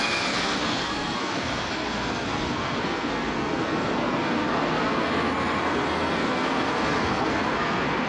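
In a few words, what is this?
traffic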